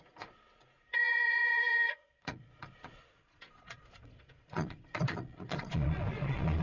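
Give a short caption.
Cat 525 log skidder's diesel engine being started: a few clicks in the cab.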